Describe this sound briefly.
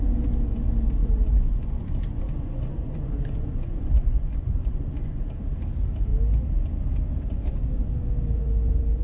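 A Dodge Charger driving on the road: a steady low rumble of road and engine noise, with a tone that glides up and down as the car's speed changes. There are scattered faint ticks.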